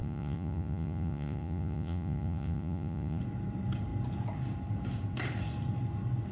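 Scattered light metallic clicks and scrapes as a hand tool works against the steel compound rest of a benchtop lathe, the sharpest click about five and a half seconds in, over a steady low hum with a faint high whine.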